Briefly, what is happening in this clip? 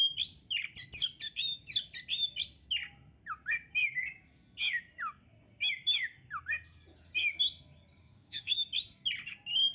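Oriental magpie-robin singing: rapid phrases of varied whistles, slurred notes and harsh chattering, separated by short pauses.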